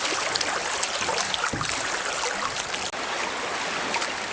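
Fast river water rushing steadily around a canoe running a small rapid, with a few faint splashes from paddle strokes.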